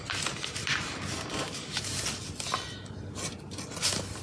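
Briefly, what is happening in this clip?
A sheet of paper being folded and creased by hand on a table.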